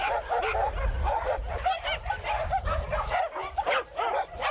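A large pack of dogs barking and yipping all at once: a dense chorus of short, overlapping calls with no pause.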